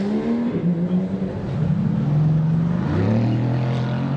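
Mercedes-AMG GT S's 4.0-litre twin-turbo V8 accelerating hard from a standing start. The exhaust note climbs in pitch through each gear, with a clear upshift about three seconds in where the pitch drops and starts climbing again.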